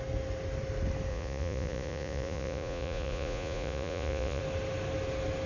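A circuit tester's ground signal: one steady, unbroken beep tone, over the even rushing noise of the 2000 Toyota Sienna's electric cooling fans running with only the key on, a symptom of the van's bad grounds.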